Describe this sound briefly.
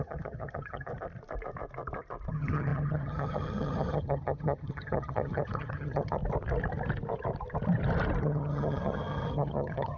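Scuba diver breathing on a regulator, heard through an underwater camera housing: muffled rumbling and gurgling of exhaled bubbles.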